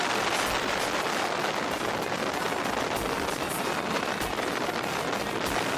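Steady rush of wind buffeting the microphone, with water and motor noise from a center-console boat running across open water.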